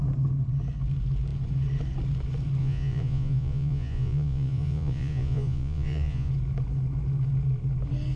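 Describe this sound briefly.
Steady low rumble of a bicycle rolling over a sandy dirt trail: tyre noise and wind buffeting the bike-mounted camera's microphone.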